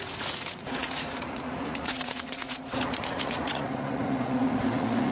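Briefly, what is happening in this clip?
Plastic instant-ramen packet crinkling and crackling as it is torn open and handled.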